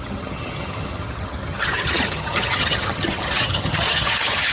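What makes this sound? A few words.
paper napkin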